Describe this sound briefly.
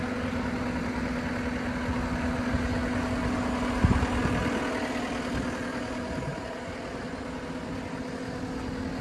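Diesel engine of a John Deere 333G compact track loader idling steadily.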